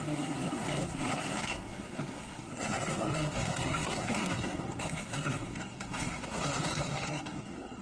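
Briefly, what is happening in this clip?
JCB backhoe loader's diesel engine revving and easing under load as its front bucket pushes and spreads loose gravel, with stones clattering and scraping.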